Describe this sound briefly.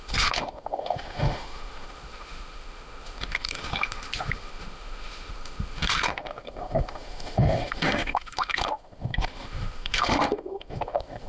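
Water sloshing and gurgling around a diver's action camera as it moves between the surface and underwater, with irregular splashes and bubbling.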